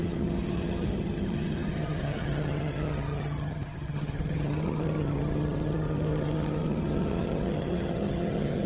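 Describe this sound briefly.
Motorcycle engine running under way, steady and loud.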